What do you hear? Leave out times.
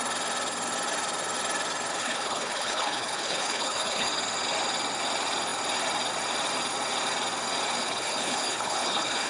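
Kearney & Trecker horizontal milling machine face milling cast iron with a 3.5-inch high-speed steel shell mill on a 0.100-inch-deep roughing cut. The cutter's teeth chip steadily through the metal over the running machine, a constant grinding cutting noise.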